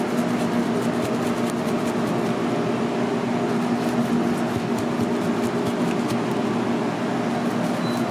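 Steady mechanical hum with a constant low drone, like a ventilation fan or refrigeration unit running, with faint light clicks over it.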